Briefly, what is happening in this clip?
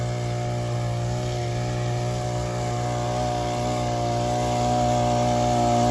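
Engine of a motorized crop-sprayer pump running steadily at constant speed while spraying weed killer on alfalfa.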